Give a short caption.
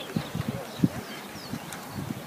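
A horse cantering on a sand arena: a run of faint, irregular, muffled hoofbeat thuds.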